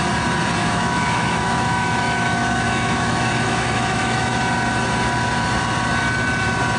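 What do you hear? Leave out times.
Mazak VCN510C vertical machining center powered up and running, a steady machine hum with several steady tones throughout.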